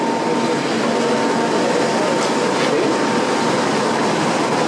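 Steady machinery drone with air noise and a thin constant hum running through it, plus one faint click about two and a half seconds in.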